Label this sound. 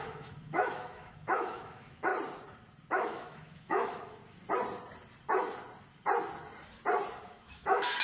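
dog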